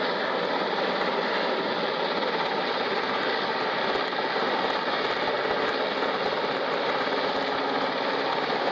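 Yellow RAF Westland Sea King search-and-rescue helicopter hovering low, its twin turbine engines and main rotor making a loud, steady, unbroken sound.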